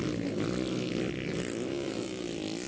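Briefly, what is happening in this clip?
Several motocross dirt bike engines revving as the bikes race round the track, their pitch rising and falling with the throttle.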